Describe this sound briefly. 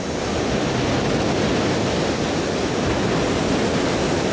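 Baltic Sea surf breaking on a sandy beach.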